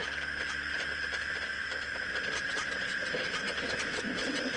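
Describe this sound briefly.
BMW R1200CL motorcycle's boxer-twin engine running on the move, under steady rushing wind on the microphone.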